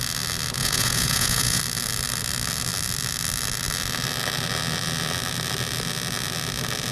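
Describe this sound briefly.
Electric arc welding on a steel trailer jack beam: the arc gives a steady, unbroken hiss.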